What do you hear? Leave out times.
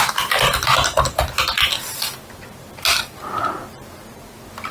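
Typing on a computer keyboard.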